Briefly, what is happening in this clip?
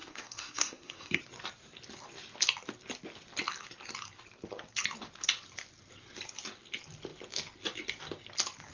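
Close-miked eating: crisp fried hash brown patties crunching between the teeth, with many sharp crackles, and wet chewing of the cheese-topped bites.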